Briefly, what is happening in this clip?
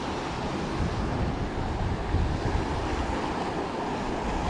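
Surf washing against the shore under a steady rush of wind on the microphone.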